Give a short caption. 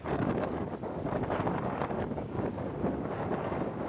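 Wind blowing across the camera microphone: a gusty rumble that swells and eases.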